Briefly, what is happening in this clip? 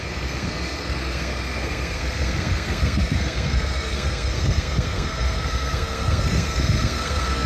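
de Havilland Canada DHC-3 Otter floatplane taxiing on the water: a thin turbine whine over a propeller drone, slowly growing louder.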